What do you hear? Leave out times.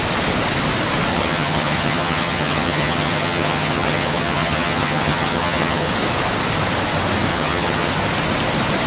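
Stream water rushing over rocks: a steady, loud, unbroken rush.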